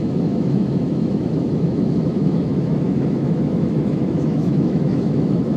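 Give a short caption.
Airbus A318 passenger cabin in flight: the jet engines and the air rushing past make a steady low drone that holds unchanged throughout.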